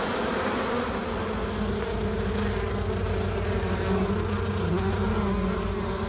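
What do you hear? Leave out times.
A honeybee swarm buzzing in a steady, continuous drone of many wingbeats as the bees are handled and walk into their new hive.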